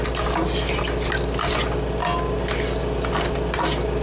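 Wooden spatula knocking and scraping against a frying pan while wet raw chicken pieces are turned over in their marinade, in scattered irregular clacks. A steady low hum runs underneath.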